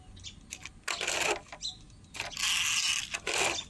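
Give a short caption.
Plastic toy vehicles being handled and pushed on a hard floor: light plastic clicks and knocks with several short scraping rolls.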